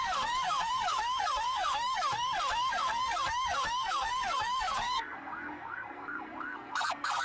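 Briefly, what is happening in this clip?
Emergency sirens.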